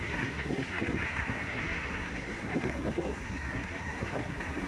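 Samebike XD26 electric mountain bike riding fast on the throttle along a dirt track at about 35 km/h: steady wind rush on the microphone over the rumble of the tyres on the gravel.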